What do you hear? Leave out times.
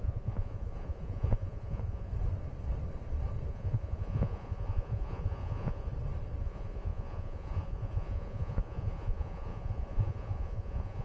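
Wind buffeting the microphone of a helmet-mounted GoPro on a galloping racehorse: a loud, steady low rush with scattered thuds and clicks, and a faint steady whine underneath.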